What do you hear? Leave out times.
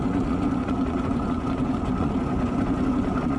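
Boat motor running at a steady, even speed.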